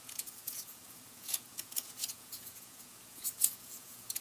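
Plastic LEGO Technic pieces being handled and pressed together, giving light scattered clicks, with a few sharper snaps of pins and beams fitting.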